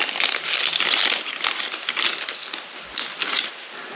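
Small clear plastic parts bag crinkling in the hands as a black plastic belt-clip plate is worked out of it, with irregular light clicks; busiest in the first second and a half, then fainter and sparser.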